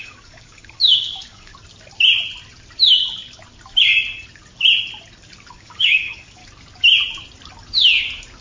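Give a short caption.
Brazilian tanager (Ramphocelus bresilius) calling.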